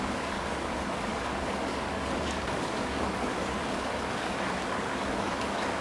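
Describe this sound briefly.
Steady rain falling.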